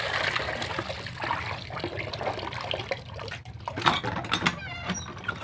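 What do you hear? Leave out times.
Water running from a pipe spout and splashing into an aluminium pot as raw chicken pieces are washed in it by hand.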